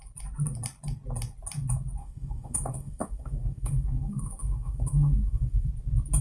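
Stylus pen tapping and scratching on a tablet while handwriting: an irregular run of small clicks, over a low steady hum.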